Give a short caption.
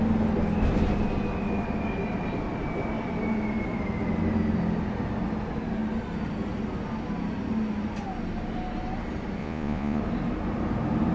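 Solaris Urbino 18 articulated bus with a Voith automatic gearbox, running under way.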